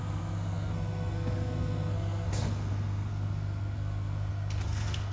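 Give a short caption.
Rear-loading BYD garbage truck humming steadily at the hopper.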